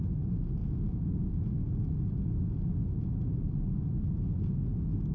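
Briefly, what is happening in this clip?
Airliner cabin noise while climbing after take-off: engines and rushing air heard from inside, a steady, loud low rumble.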